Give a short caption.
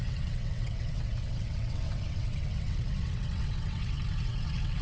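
C6 Corvette Grand Sport's 6.2-litre LS3 V8 idling steadily through aftermarket headers and an X-pipe exhaust, running on freshly installed MSD plug wires.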